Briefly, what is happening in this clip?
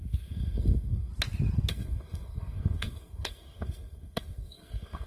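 Flintknapping.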